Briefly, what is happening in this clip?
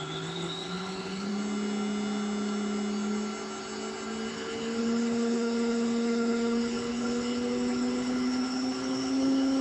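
MultiCam CNC router spindle spinning up.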